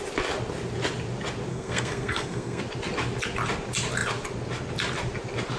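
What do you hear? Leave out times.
A person biting into and chewing a raw, thick-walled Shepherd's Ramshorn sweet pepper.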